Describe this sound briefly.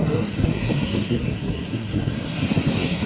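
Several small off-road motorcycles buzzing at a distance, a mixed engine drone whose pitch rises and falls as the riders work the throttle.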